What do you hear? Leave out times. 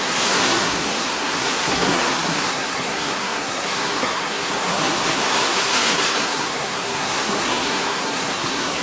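Surf washing onto the beach, with wind buffeting the microphone in several brief gusts.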